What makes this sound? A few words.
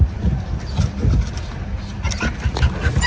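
puppy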